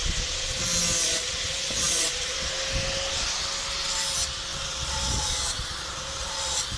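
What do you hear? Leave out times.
Electric angle grinder running at full speed.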